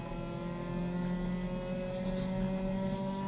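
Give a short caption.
Race car engine heard from inside the cockpit under hard acceleration, its note climbing steadily.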